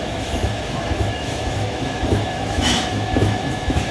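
A large knife chopping a folded sheet of hand-rolled fresh pasta into tagliatelle on a wooden pastry board: a steady run of dull knocks, about three a second, with one sharper sound about two and a half seconds in.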